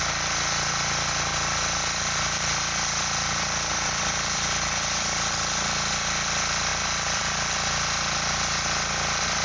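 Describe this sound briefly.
Rotakt walk-behind tiller (motocultor) engine running steadily as its rotary tines till the soil, with no change in speed.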